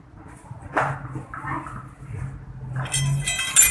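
A sword and its openwork metal scabbard being handled: small ringing metal clinks in the last second, topped by one sharp metallic click near the end.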